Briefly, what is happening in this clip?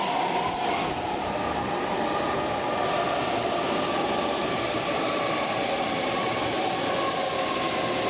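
A subway train running past along the platform: a loud, steady rumble with a whine of several tones that slowly fall in pitch.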